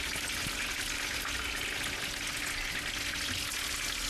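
Chicken pakoras in gram-flour batter deep-frying in hot oil: a steady sizzle with a few faint pops and ticks.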